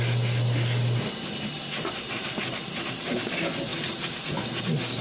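Soft-bristle paintbrush scrubbing a wet, soapy motherboard: a hissing rub of quick short strokes. A steady low hum stops about half a second in.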